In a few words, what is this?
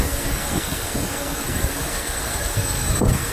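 wind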